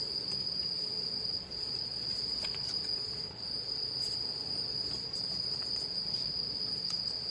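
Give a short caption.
A cricket chirping in one steady, unbroken high-pitched trill.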